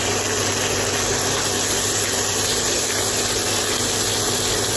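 Onion-tomato masala paste frying in oil and butter in a non-stick kadai, a steady soft sizzle with a few faint crackles as it is stirred with a silicone spatula, over a steady low hum.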